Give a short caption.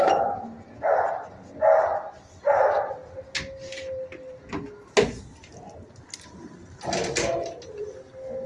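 A dog barking in a kennel room.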